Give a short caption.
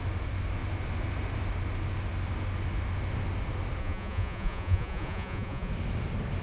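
Car driving up a mountain road.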